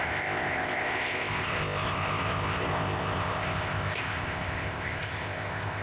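Small motor scooter engine running, revving up about one and a half seconds in as it pulls away, then easing back.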